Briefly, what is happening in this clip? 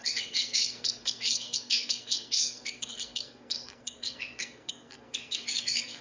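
Parrotlet chattering in long runs of rapid, high-pitched chirps broken by short pauses, with a few dull knocks.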